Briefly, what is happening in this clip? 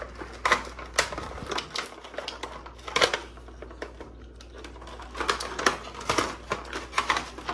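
Clear plastic blister packaging crackling and clicking as an action figure is worked out of it by hand: many irregular sharp clicks and crinkles.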